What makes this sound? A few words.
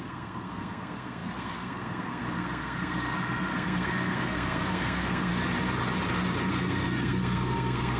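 vehicle engine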